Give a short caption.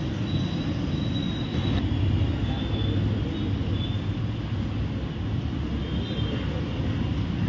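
Steady low rumble of outdoor background noise, with faint short high chirps now and then.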